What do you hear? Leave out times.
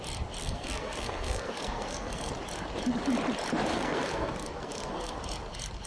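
Fishing reel being cranked to retrieve line after a cast, its gears giving a fast, even ticking.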